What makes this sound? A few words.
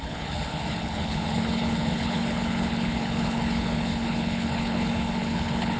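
aircraft engine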